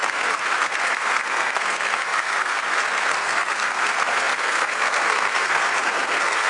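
Audience applauding steadily after a performance: dense, even clapping with no break.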